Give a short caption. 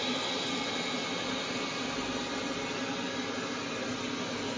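Wyze robot vacuum running on a hardwood floor: a steady whir of its suction fan and brushes as it works around an obstacle.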